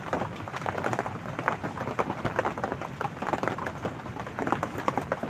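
Rain pattering and dripping in a dense, irregular stream of small taps.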